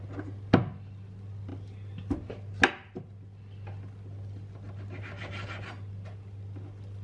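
Kitchen knife working raw chicken on a cutting board: a few sharp knocks, the loudest about two and a half seconds in, and a rubbing scrape around four and a half to five and a half seconds in, over a steady low hum.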